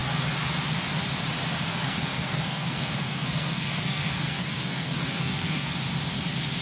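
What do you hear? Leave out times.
Sikorsky VH-3D Sea King helicopter (Marine One) with its turbine engines running on the ground: a steady jet-like turbine noise with a thin, high whine over a low hum.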